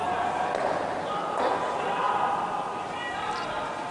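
Granite curling stones colliding on a peel shot: one sharp clack a little under a second in as the delivered stone strikes the guard, then a second, fainter knock.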